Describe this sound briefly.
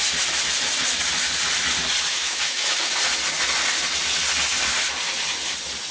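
Dog blow dryer pushing a steady, loud rush of air through its hose onto a freshly bathed coat. The hiss dips briefly a few times as the hose is moved across the fur.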